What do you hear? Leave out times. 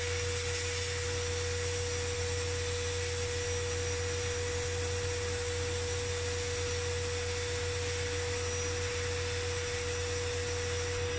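Media blasting cabinet running: a steady hiss as the blast gun strips paint off a steel panel, over a steady low hum and a high whine.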